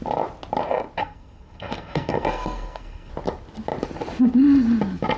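Small dog chewing and pawing an empty plastic drink bottle: irregular crackles and knocks of the plastic, with a short low vocal sound about four seconds in.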